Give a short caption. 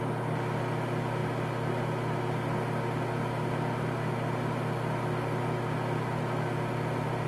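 Rival microwave oven running: a steady low hum with fainter, steady higher tones over it, unchanging throughout.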